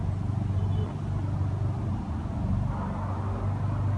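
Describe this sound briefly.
Steady low engine hum with a rumble, like motor traffic running on without a break.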